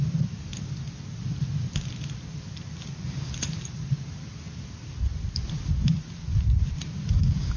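Scattered light clicks and rustles of handling, with a few low dull thumps in the second half and a quick run of clicks near the end as a small bottle is picked up.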